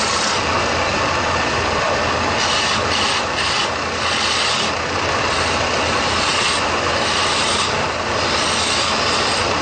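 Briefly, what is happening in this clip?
Electric wood lathe running while a hand-held turning chisel cuts a spinning wooden baluster blank: a steady motor hum under a continuous scraping hiss of wood being shaved.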